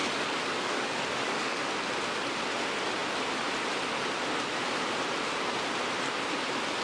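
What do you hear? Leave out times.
Light rain with sparse raindrop ticks.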